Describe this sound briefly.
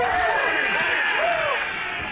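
Outdoor voices on a football pitch.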